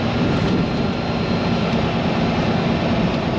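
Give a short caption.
Steady engine and road noise of an automatic semi truck, heard inside the cab as the truck rolls slowly through a yard.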